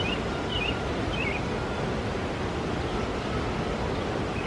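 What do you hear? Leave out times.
Steady rush of water from a river rapids ride. Over it, short high falling chirps come in three brief groups.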